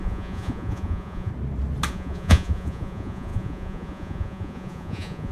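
Two sharp knife strikes into a hanging cut of neck meat, about half a second apart, the second louder, over a low steady rumble.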